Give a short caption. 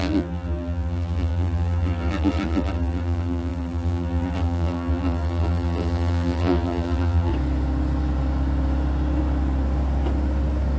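SANY crawler excavator's diesel engine running steadily under working load, with a whining tone that swells and fades as the boom and bucket move. Scattered knocks and cracks come as the bucket digs into soil and chopped palm fronds.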